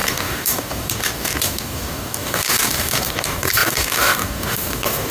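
Sheets of sticker paper rustling and crinkling as they are flexed and handled, with scattered light clicks.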